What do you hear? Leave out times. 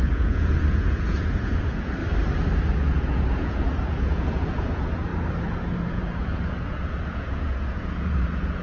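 City road traffic passing: car and heavy-vehicle engines and tyre noise.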